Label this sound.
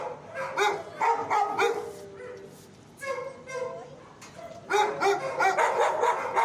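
dog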